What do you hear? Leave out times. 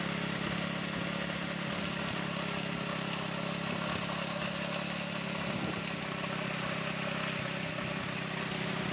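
Small gasoline engine of a portable concrete vibrator running steadily at constant speed, driving the vibrator's flexible shaft during a concrete pour.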